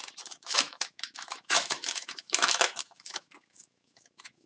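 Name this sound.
card pack wrapper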